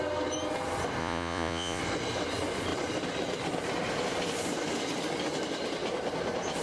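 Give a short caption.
MBTA commuter rail coaches passing close by at speed: a loud steady rumble and rush of wheels on the rails.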